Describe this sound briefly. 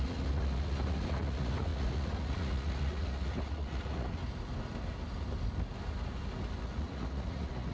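BMW M2 Competition's twin-turbo straight-six driven at speed on a race track, mostly covered by heavy wind and road rumble.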